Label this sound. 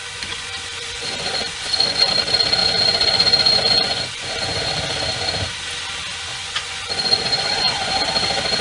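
hand file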